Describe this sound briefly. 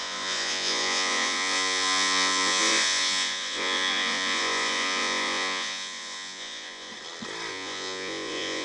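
Single-cylinder two-stroke engine of a 1955 Maico motocross bike, heard from on board, revving up and easing off over and over as the rider works through the gears. Its pitch climbs with each pull and drops back at each shift or turn.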